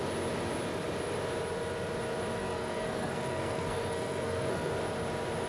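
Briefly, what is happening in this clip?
300 kW Generac standby diesel generator set running steadily at rated speed, a loud even engine drone with several steady tones and a thin high whine over it.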